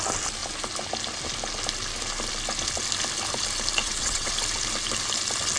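Breaded fish fillets frying in a shallow layer of hot oil in a saucepan: a steady sizzle with many small crackles and pops.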